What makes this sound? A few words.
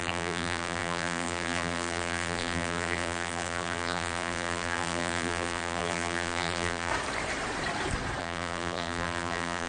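stream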